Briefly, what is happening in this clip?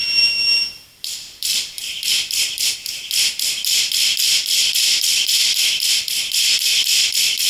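A gym interval timer beeps a countdown: two short beeps.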